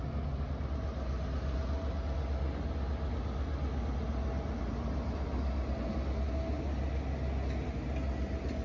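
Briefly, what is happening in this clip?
Diesel freight train passing slowly.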